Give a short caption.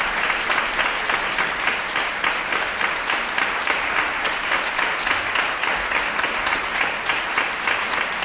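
A large audience applauding, breaking out suddenly after a silence and going on steadily.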